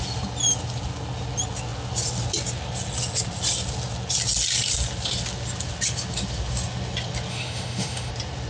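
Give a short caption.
Footsteps on a wooden porch and a plastic shopping bag rustling, picked up by a doorbell camera's microphone over a steady low hum.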